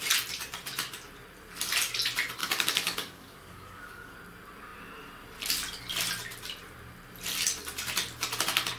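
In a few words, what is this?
bathing bird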